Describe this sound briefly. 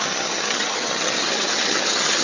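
Märklin H0 model steam locomotives and their wagons running on metal track.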